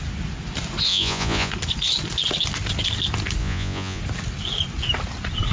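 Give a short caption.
Irregular crunching and rustling of loose gravel and dry leaves as a dachshund scratches and noses about on the ground.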